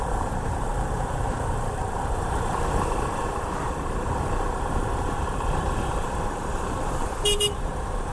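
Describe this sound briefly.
Wind rushing over the microphone and a Yamaha FZ25's single-cylinder engine running steadily while riding along at speed.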